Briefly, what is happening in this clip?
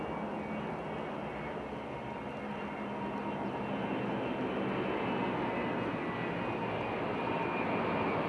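Airbus A380-861's four Engine Alliance GP7200 turbofans on final approach with gear down: a broad jet rush with a thin steady whine over it, growing steadily louder as the aircraft comes overhead.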